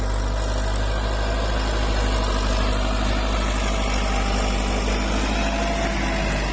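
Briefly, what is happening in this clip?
Massey Ferguson 385 tractor's diesel engine running steadily under load at about 1600–1700 rpm while pulling a cultivator through the soil. It grows steadily louder as the tractor comes closer.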